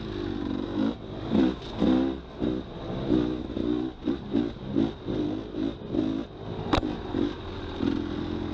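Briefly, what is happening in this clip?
Dirt bike engine pulling at low speed, the throttle opening and closing again and again so the engine note keeps rising and falling.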